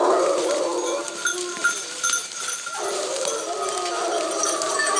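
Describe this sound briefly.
A pack of Grand Gascon hounds baying, several long drawn-out voices overlapping.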